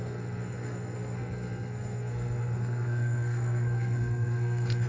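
Steady low electrical hum of room background noise, a little louder in the second half, with a few faint clicks near the end.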